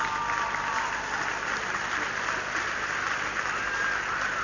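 Audience applauding, a steady patter of clapping with a brief cheer at the start.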